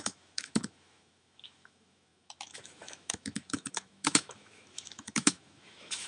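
Typing on a computer keyboard: a few separate keystrokes at first, then a quicker run of key clicks from about two and a half seconds in until near the end.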